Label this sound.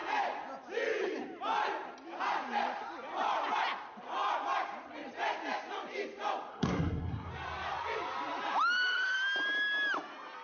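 drumline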